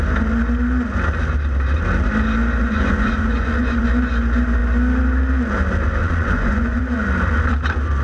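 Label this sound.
UTV engine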